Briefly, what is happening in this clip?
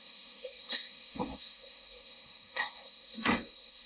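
Cooked appe being picked out of a non-stick appe pan by hand and set on a steel plate: a few light clicks and soft thuds at irregular intervals.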